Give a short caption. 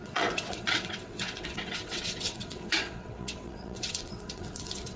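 A table knife cutting chicken nuggets on a foil-lined metal baking tray: scattered small clicks and scrapes of the blade against the foil and pan, with a few sharper taps.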